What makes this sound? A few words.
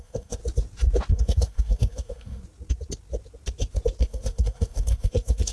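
scissors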